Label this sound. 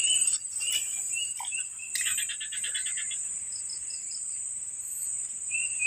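insects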